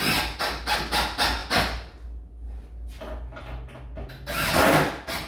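Power drill driving wood screws through the wooden chip rail into the table frame, in short bursts with a pause in the middle; the loudest burst comes about four and a half seconds in.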